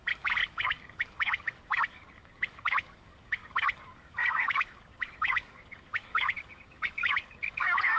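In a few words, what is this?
quail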